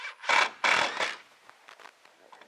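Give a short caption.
Cordless drill/driver driving long decking screws up through a board into wooden ceiling joists, in several runs of the trigger, some long and some short.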